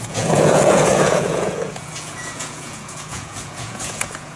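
Pink plastic cat water fountain being handled: a rubbing, scraping noise swells for about a second and a half near the start, with a few light clicks later, over a steady low hum.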